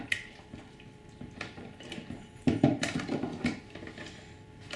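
Hands kneading and pulling fluffy shaving-cream slime in a plastic tub: faint, scattered wet squishes and sticky pops, several in a row.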